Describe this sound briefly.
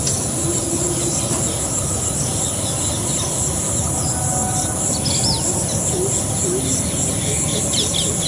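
Steady high-pitched trilling of insects such as crickets.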